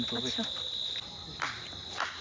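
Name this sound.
cricket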